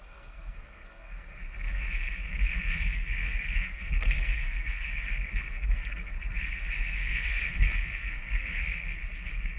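Water rushing and splashing around a kayak's hull in a riffle of the Waimakariri River, with a low wind rumble on a GoPro Hero 4's microphone and a few paddle splashes. The water noise swells about one and a half seconds in and eases off near the end.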